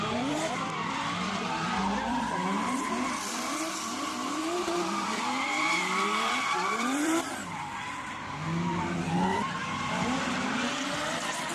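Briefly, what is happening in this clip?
Drift cars' engines revving up and down over and over as they slide, with tyre squeal and skidding noise underneath.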